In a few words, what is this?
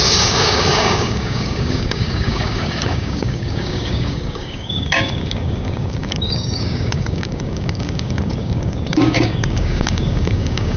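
pouring water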